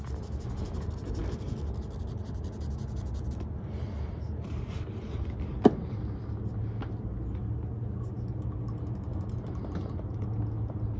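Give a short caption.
Ink-wet cotton swab rubbing and scratching on paper as ink swatches are painted in short strokes.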